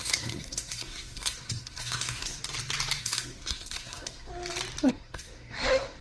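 Chocolate bar wrapper crinkling with many small irregular crackles as a child's fingers peel it open.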